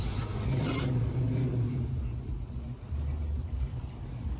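Classic Ford Mustang's engine running, revved once about a second in and then dropping back to an idle.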